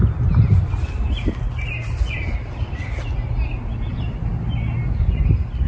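Birds chirping in the trees, a run of short calls between about one and three seconds in and fainter ones later, over a steady low rumble of wind on the microphone.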